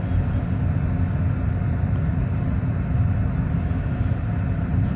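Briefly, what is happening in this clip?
A steady low motor-like hum, even in level throughout.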